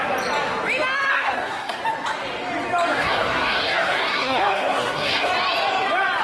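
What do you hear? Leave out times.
A basketball being dribbled on a hardwood gym floor under steady, indistinct spectator voices and shouts, echoing in a large gymnasium during a game.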